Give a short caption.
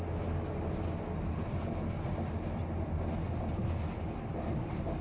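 Scania K230UB bus's five-cylinder diesel engine running under way, heard from inside the saloon as a steady low drone over road noise.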